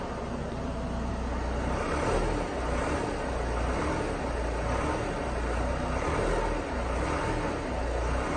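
VW T6 Transporter's 2.0-litre diesel engine running, swelling slightly a few times as light revs are put on. The mechanic takes the accompanying blowing for a small exhaust leak, later traced to a cracked EGR pipe at the back of the engine.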